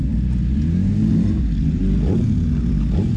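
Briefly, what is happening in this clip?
Yamaha R6 sport bike inline-four engine revving and pulling away.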